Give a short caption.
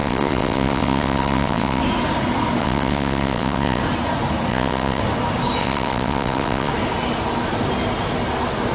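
Ahmedabad Metro train running, heard from inside the carriage: a steady rumble of wheels on the track with an even hum over it, unchanging throughout.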